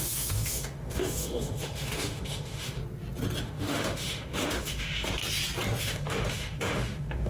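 Scissors snipping through a paper pattern in a series of short cuts, with paper rustling as the sheet is handled; the pattern is being slashed along its style line to open it.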